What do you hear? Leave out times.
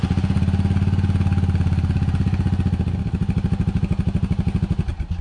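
Honda Pioneer 700's single-cylinder engine starting and idling with a rapid, even pulse, heard through a free-flowing aluminium exhaust tip temporarily bolted onto the stock muffler.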